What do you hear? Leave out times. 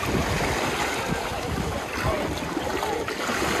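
Sea water washing and lapping at the shore, with wind buffeting the microphone in gusts.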